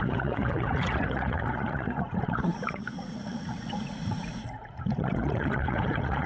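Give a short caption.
Scuba diver breathing through a regulator underwater.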